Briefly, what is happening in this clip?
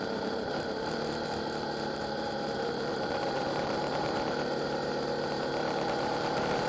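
Yamaha Tracer 7's parallel-twin engine running under way on the open road, its pitch dipping and climbing again several times as the throttle is eased and reopened, over a steady rush of wind and road noise.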